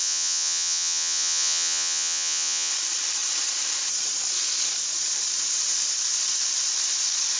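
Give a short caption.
Marinated pork shoulder sizzling as it fries in hot oil in a nonstick pan.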